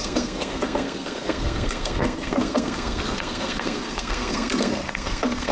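Mountain bike rattling over a rough dirt trail: irregular knocks and clatters over a steady rush of tyre and wind noise.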